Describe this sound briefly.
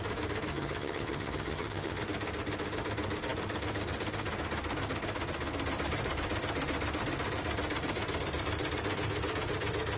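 Firecracker-making machines running with a loud, fast, continuous mechanical clatter.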